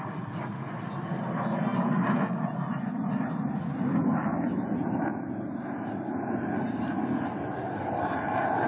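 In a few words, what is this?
jet aircraft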